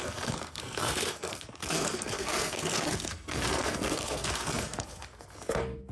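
Brown paper shipping bag crinkling and rustling as it is handled and a cardboard box is pulled out of it. Near the end comes a single sharp knock with a short ring as the box is set down on the glass tabletop.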